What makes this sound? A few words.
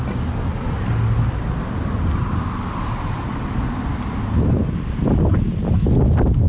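traffic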